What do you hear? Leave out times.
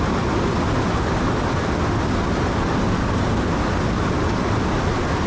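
River current rushing steadily, an even noise with no separate splashes standing out.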